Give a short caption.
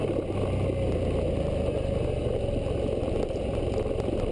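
Suzuki V-Strom 650's 645 cc V-twin engine running as the motorcycle is ridden along a dirt trail, its pitch rising and falling with the throttle under a steady rushing noise, with an occasional faint knock.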